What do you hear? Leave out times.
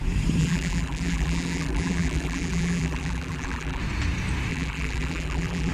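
City road traffic.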